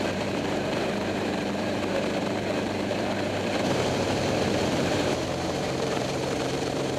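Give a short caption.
Engine and propeller of a Sonex light kit airplane droning steadily in cruise, heard from inside the cockpit, with the tone shifting slightly a couple of times.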